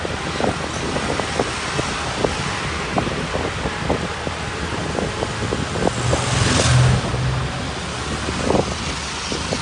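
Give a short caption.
Street traffic and engine noise heard while riding through city traffic, with wind buffeting the microphone in frequent short thumps over a steady low hum.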